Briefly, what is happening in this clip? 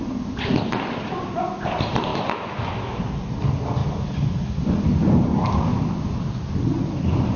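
A horse's hooves thudding on the sand floor of an indoor arena as it canters loose, with occasional faint voices.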